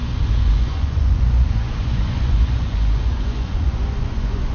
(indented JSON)
{
  "title": "Friedhof der Sophiengemeinde, Ackerstraße, Mitte, Berlin, Deutschland - Ackerstraße, Berlin - Cemetary at night",
  "date": "2007-09-23 22:30:00",
  "description": "Ackerstraße, Berlin - Cemetary at night. Crickets, passers-by, qiet traffic, wind in the trees, distant tram.\n[I used an MD recorder with binaural microphones Soundman OKM II AVPOP A3]",
  "latitude": "52.53",
  "longitude": "13.39",
  "altitude": "40",
  "timezone": "Europe/Berlin"
}